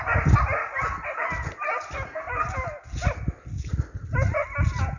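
Hare hounds baying in full cry on the scent of a hare, a dense run of short, overlapping yelps and bays with a short break about four seconds in.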